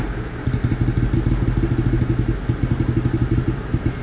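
Rapid, even clicking of a computer mouse button, about ten clicks a second with a short break partway through, as the font-size minus button is pressed over and over to shrink the text.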